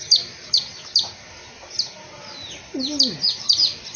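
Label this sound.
bird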